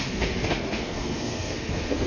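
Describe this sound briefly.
Passenger train running on the track, heard from an open coach doorway.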